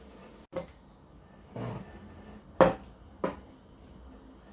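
Kitchen utensils, a fork and a silicone spatula, clicking and tapping against a metal springform ring and a dish while salad layers are spread: a few short sharp taps with a softer scrape just before two seconds in, the loudest tap about three seconds in.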